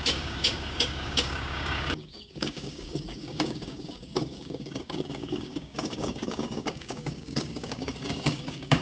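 Tractor engine idling with a regular tick about three times a second, stopping abruptly about one and a half seconds in. After that come irregular knocks and rattles of a plastic feed cart being wheeled and handled.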